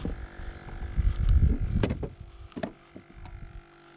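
Handling noise on a boat deck: low knocks and rumbling as gear is moved, with a few sharp clicks about two and three seconds in.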